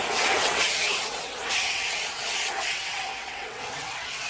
Sound effects > Other mechanisms, engines, machines
Car vacuum being used on car interior.